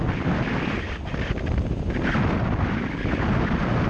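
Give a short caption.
Wind buffeting the microphone of a bicycle-mounted camera while riding at speed.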